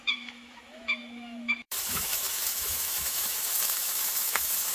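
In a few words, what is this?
grill sizzle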